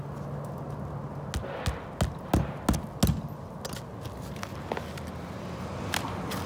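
Hand hammer driving roofing nails through asphalt ridge cap shingles: a quick run of six sharp strikes about a second in, and one more knock near the end.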